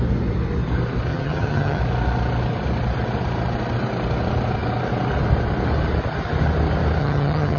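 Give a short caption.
An engine running steadily: a low, even drone under a broad rush of noise.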